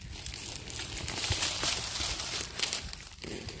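Dry leaf litter rustling and crackling as a rotten log is rolled over on the forest floor.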